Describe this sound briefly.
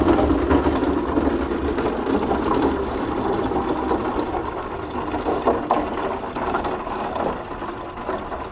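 Water poured from a beaker through a funnel into a plastic gallon jug.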